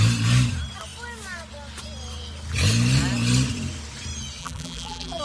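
Small off-road 4x4's engine running at low revs, with two short bursts of throttle: one right at the start and one about two and a half seconds in.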